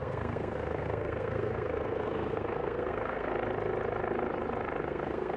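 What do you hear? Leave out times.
Airbus Helicopters H145 twin-turbine helicopter climbing away after lift-off: a steady, loud rotor beat with a rhythmic low thudding under the turbine and rotor noise.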